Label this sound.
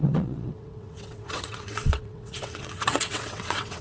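plastic packaging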